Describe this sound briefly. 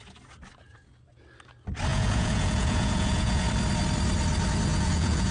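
Cordless drill spinning a rubber decal-eraser wheel against a truck's painted body panel to strip pinstriping.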